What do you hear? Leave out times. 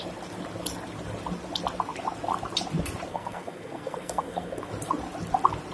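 Pot of chicken curry boiling.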